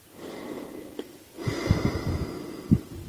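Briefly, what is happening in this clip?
A person breathing close to the microphone: two soft breaths.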